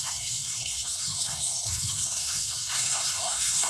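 Chopped garlic, green chillies and whole spices sizzling in hot oil in a clay handi while a wooden spatula stirs them: a steady hiss.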